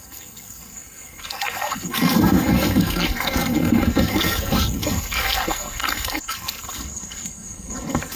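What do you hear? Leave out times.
Water sloshing and splashing around a foldable kayak as it is launched and paddled, with irregular paddle strokes and drips.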